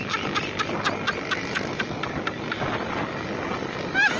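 Yamaha motorcycle engine running on the move, with wind on the microphone. Over it, a quick series of short animal calls fades out over the first couple of seconds, and one loud call comes near the end.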